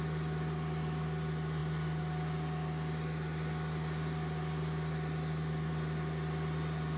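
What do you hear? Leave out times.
Nilfisk CR2250 ride-on sweeper-scrubber running steadily as it scrubs, with a constant, unchanging machine hum.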